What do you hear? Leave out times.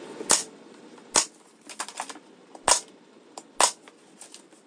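A dozen or so sharp, short cracks at uneven spacing, some in quick pairs and triplets, as the wooden floor transition strip is fastened down.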